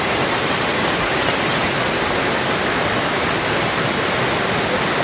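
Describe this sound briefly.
Floodwater of a swollen stream rushing past, a steady, unbroken roar of water.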